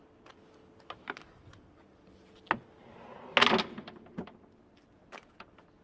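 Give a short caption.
Plastic filter-press plates knocking and clacking as they are pushed by hand along the press's side rails: a scatter of sharp knocks.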